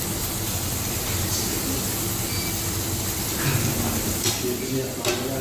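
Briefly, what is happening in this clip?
Spicy Korean stir-fry sizzling in a wide pan on a tabletop burner. A metal spatula scrapes and knocks against the pan as the food is turned.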